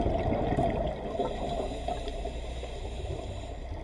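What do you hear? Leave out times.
Underwater ambience in a camera housing: a steady rushing, gurgling wash of water that swells and fades.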